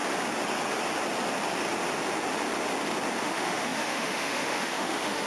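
Seawater surging and streaming over shoreline rocks: a loud, steady rush that does not let up.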